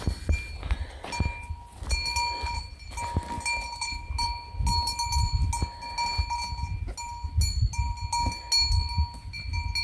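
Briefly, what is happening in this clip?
Intermittent metallic ringing at one steady pitch, with small knocks between the rings.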